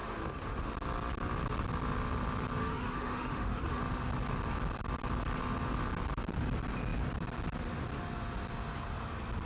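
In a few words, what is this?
motorbike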